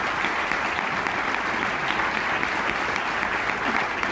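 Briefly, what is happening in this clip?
An audience applauding: steady, unbroken clapping from many hands.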